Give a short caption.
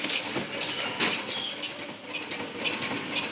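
CPS CL86 case packer running, packing 1.5 kg net bags of onions: a busy mechanical clatter of clicks and knocks, with several sharp hisses of air from its pneumatic cylinders and a couple of brief rising-and-falling squeals.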